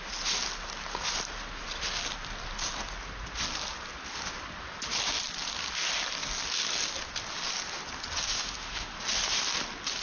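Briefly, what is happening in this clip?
Dry leaves and winter grass crunching and rustling underfoot in irregular steps.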